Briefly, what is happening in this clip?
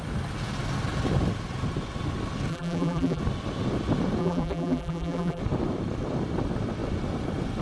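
Steady wind rush buffeting the phone's microphone on a moving motorcycle, over the motorcycle's running and road noise.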